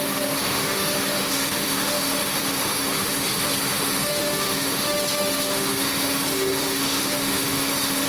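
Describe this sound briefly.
Single-cylinder horizontal diesel engine running steadily, driving a forage chopper as leafy stalks are fed through it.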